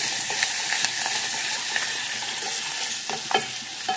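Halved green chillies sizzling in hot oil tempered with mustard seeds, stirred with a metal spoon that clicks against the steel pot now and then. The sizzle dies down a little near the end.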